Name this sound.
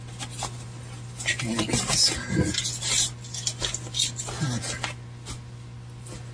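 ribbon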